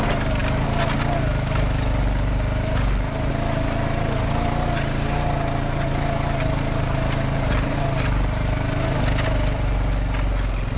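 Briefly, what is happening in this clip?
Vehicle engine running steadily, with scattered knocks and rattles over it.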